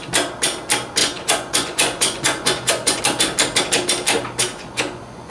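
Hand-pumped hydraulic shop press driving its ram down to press a rear sight block onto an RPK barrel: a fast run of sharp clicks from the pump strokes, about four to five a second, stopping near the end with a few spaced clicks after.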